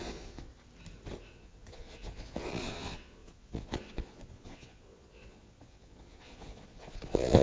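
Embroidery thread being drawn through cloth stretched in an embroidery hoop: soft swishes and rustles with a few light taps, and a louder rustle near the end.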